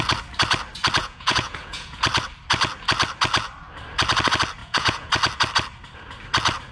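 Airsoft rifle firing rapid shots in pairs and short strings of two to four, each a sharp snap, beginning about half a second in.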